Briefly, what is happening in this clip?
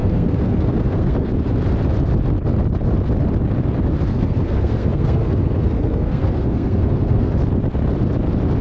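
Strong wind buffeting the microphone, a steady low rumble, over the rush of a choppy, wind-whipped sea.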